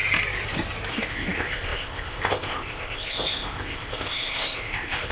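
Small caged birds, male minivets, fluttering their wings and moving about in their cages. The sound is an irregular light rustling with scattered clicks and faint short chirps.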